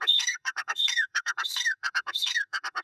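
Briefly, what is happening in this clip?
Grey francolin calling.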